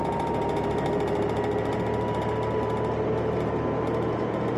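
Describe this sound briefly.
Cabin noise of a New Flyer D60LFR articulated bus at freeway speed: its Cummins ISL 8.9 L straight-six diesel and Allison automatic transmission running steadily under load, mixed with road and tyre noise. A whine in the drivetrain rises slowly in pitch as the bus gathers speed.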